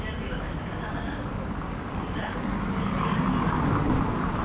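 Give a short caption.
Busy city street ambience.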